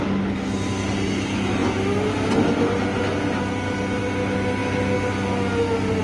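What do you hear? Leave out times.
Rotary piling rig's diesel engine running steadily, with a tone that falls away and later rises again.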